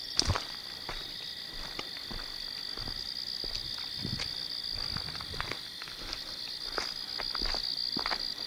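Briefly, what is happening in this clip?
Footsteps crunching through dry leaves and forest litter at an irregular walking pace, over a steady high trill of night insects.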